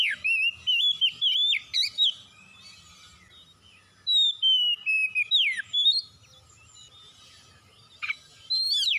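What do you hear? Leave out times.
Oriental magpie-robin (kacer) singing.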